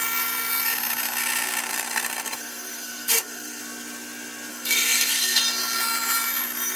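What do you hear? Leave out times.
Bandsaw running with a steady motor hum, its blade cutting through a poplar board in three bouts.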